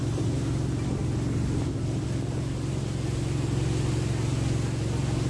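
Jet boat's engine running at a steady drone under way on the river, over a constant rushing hiss.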